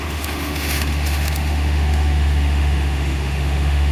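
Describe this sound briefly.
Loaded truck's diesel engine labouring steadily at low revs as it crawls up a steep, wet hairpin climb.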